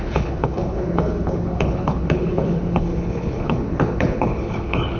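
Writing on a classroom board: faint, irregular taps and short scratches of the writing tool as words are written, with a faint squeak near the end.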